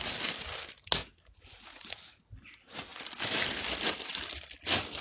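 Clear plastic packaging bags crinkling and rustling as hands dig through them, in several bursts with a quieter pause in the middle and a sharp click about a second in.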